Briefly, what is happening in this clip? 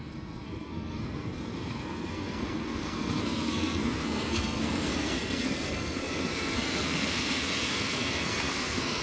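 Locomotive-hauled passenger train passing close by, its wheels rumbling on the rails.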